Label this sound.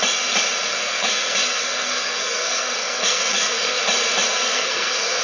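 train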